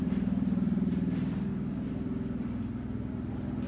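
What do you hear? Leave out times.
A motor vehicle engine running with a low, steady hum.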